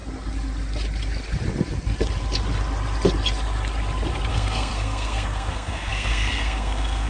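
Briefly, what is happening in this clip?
Twin Yamaha 250 outboard motors running steadily at trolling speed, a low hum with some wind on the microphone.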